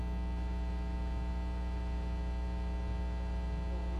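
Steady electrical mains hum with a stack of evenly spaced overtones, picked up through the lectern microphones and sound system.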